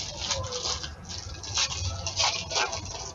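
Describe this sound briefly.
Foil trading-card packs crinkling and cards rustling in hands.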